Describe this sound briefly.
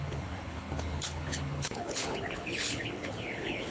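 Scattered sharp clicks and snips of a curved hand-held iron knife slicing jackfruit seeds. After a cut, softer scraping and clicking of the blade peeling and cutting a shallot, with faint bird chirps in the background.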